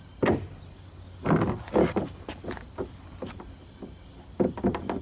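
Irregular clicks and knocks of a stainless steel bolt and bracket hardware being handled and worked into a hole in a kayak hull, about a dozen sharp taps spread unevenly.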